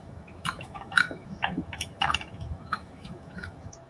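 A person chewing food close to the microphone: faint, irregular wet clicks and smacks, several a second, fading out about three seconds in.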